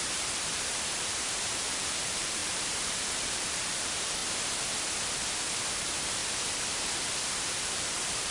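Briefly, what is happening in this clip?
Stereo white noise test signal: a steady, unchanging hiss spread evenly across the whole frequency range, the same in both channels.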